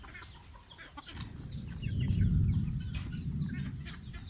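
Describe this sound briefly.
A flock of silkie chickens clucking and chirping.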